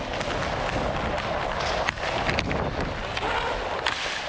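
Wind rushing over a body-worn action camera as the wearer skates, mixed with the rumble of inline skate wheels rolling on the rink floor. A few sharp clacks of sticks and puck come through, one near the end.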